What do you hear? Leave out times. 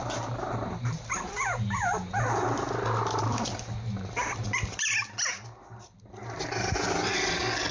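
Four-week-old Prague Ratter puppies play-fighting: a run of high, squeaky yips and whines, with a few sharper yips and two longer stretches of rough little growls.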